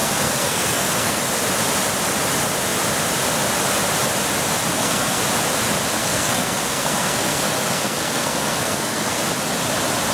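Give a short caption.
Large waterfall in high flow after heavy rain, a loud, steady rush of falling water pouring into its plunge pool.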